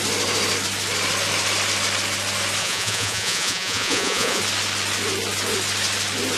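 A pause between songs on a lo-fi live concert recording, with the band not playing: a steady low hum and hiss, and a few scattered short low-pitched sounds.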